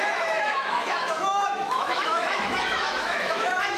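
Many voices talking and shouting over one another without a break: spectators and corner crews calling out during a cage fight.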